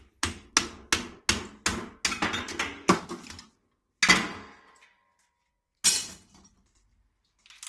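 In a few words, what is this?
hammer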